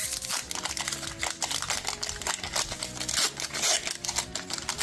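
Foil wrapper of a Pokémon booster pack crinkling and crackling as it is torn open by hand, with the crackle dying down near the end.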